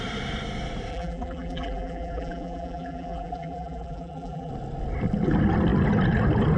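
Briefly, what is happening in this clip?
Scuba diver breathing through a regulator, underwater.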